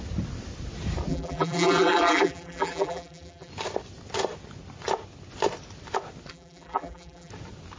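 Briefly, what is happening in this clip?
Wide-bladed kitchen knife chopping vegetables on a wooden cutting board.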